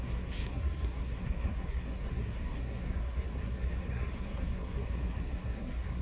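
Steady low rumble of a car, heard from inside its cabin, with a light click a little under half a second in.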